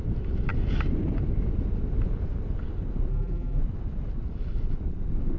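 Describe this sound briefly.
Airflow buffeting the microphone of a selfie-stick camera in paragliding flight: a loud, low rumble that swells and eases in gusts.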